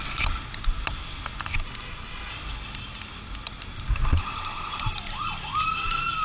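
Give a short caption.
Escort sirens sounding over the road and wind noise of a motorcycle riding at speed.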